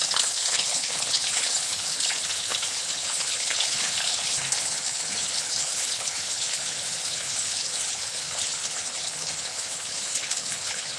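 Onion slices sizzling as they fry in hot oil in a kadai. They are stirred with a slotted spatula that scrapes and ticks against the pan now and then. The sizzle is steady and eases a little toward the end.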